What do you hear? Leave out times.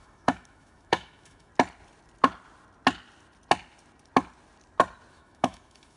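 A hatchet chopping into a fallen tree trunk.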